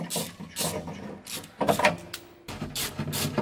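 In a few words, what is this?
ratchet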